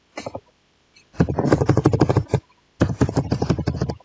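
Computer keyboard typing: a few keystrokes, then two quick runs of rapid key presses, each a little over a second long, as a word in a text field is deleted and retyped.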